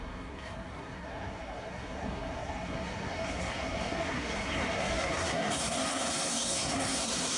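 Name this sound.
freight train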